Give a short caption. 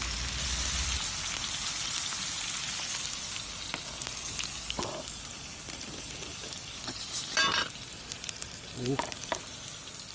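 Food sizzling on a hot iron griddle over a cassette gas stove while it is stirred and turned with chopsticks.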